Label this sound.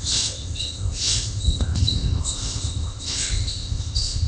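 animal chirping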